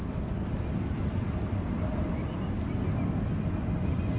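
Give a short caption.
Steady low rumble of two jet airliners' engines on final approach, heard from a distance.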